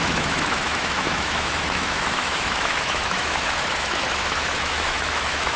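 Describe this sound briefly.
Steady rain falling, with faint low rumbles of thunder now and then.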